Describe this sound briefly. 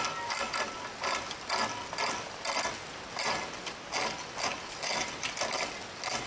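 Mechanical ratchet-like clicking from the zipline test rig.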